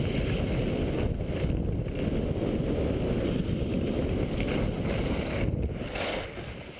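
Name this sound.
wind noise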